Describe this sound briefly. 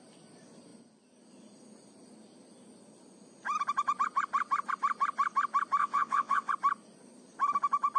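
Zebra dove (perkutut) singing.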